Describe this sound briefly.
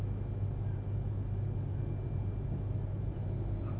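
Yamagata Shinkansen Tsubasa train running at speed, heard inside the passenger cabin: a steady low drone with a constant haze of running noise.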